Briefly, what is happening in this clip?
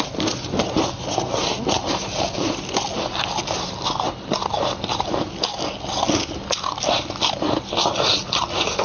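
Freezer frost being bitten and chewed close to the microphone: steady crisp crunching.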